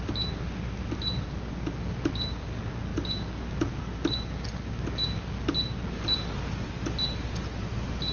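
Brother PE770 embroidery machine's control-panel keys giving short high beeps as they are pressed over and over, about two a second, with soft fingertip taps on the panel.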